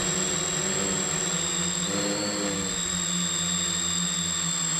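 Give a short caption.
Multirotor drone's electric motors and propellers buzzing in flight, heard close up from a camera on the frame.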